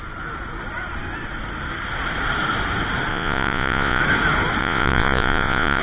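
Small sea waves breaking and washing up the shore in a steady hiss of surf, with a short knock about five seconds in.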